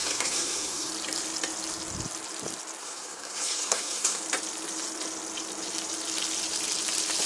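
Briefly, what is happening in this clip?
Mustard seeds, cumin and dried red chillies sizzling in hot oil in a steel pan, stirred with a metal spoon that clicks and scrapes against the pan.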